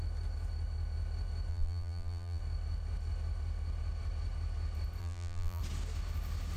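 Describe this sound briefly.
CSX double-stack intermodal freight train approaching behind its diesel locomotive with the horn sounding.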